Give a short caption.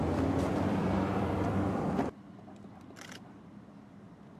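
Heavy tractor-trailer on a low-bed trailer loaded with a tram car drives past close by.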